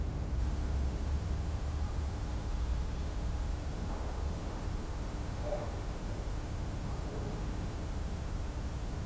Soundscapes > Indoors
Large Room Daytime Ambience
A spacious daytime room ambience recorded in Tbilisi, featuring distant city traffic, subtle wooden floor clicks, and the characteristic soundscape of a Georgian courtyard. Natural, airy, and lightly urban. If you’d like to support my work, you can get all my ambience recordings in one pack on a pay-what-you-want basis (starting from just $1). Your support helps me continue creating both free and commercial sound libraries! 🔹 What’s included?
room, city, traffic